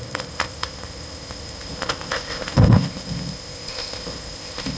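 Handheld camera being moved, with faint rustling and small clicks over a steady low hum, and a short loud thump, a double knock, just under three seconds in.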